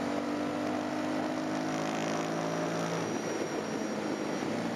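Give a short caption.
Motorcycle engine running under way, its pitch climbing under throttle and dropping back several times, over a steady rush of wind noise.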